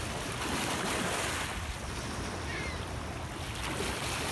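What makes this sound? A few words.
lake waves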